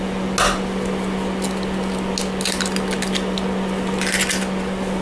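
An egg is cracked against the rim of a cup: one sharp crack about half a second in, then faint small clicks as the shell is pulled apart. A steady low hum runs underneath.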